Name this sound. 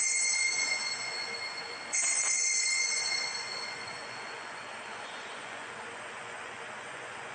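bell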